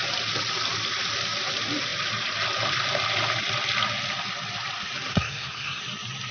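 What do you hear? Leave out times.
Strong stream of water gushing from a hose into a half-filled rusty metal drum, splashing steadily into the water inside.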